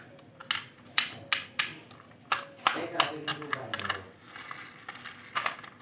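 A plastic toy dump truck being handled: irregular sharp clicks and taps of hard plastic as it is turned over and its tipper bed moved. A faint voice is heard in the background now and then.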